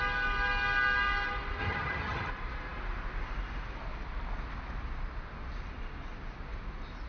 Huangxing Road, Shanghai - walking in the street
walking in the street, Binaural recording, Zoom H6+ Soundman OKM II
Shanghai, China, 20 November